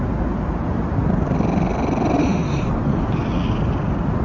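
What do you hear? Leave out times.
A stray cat purring just after waking.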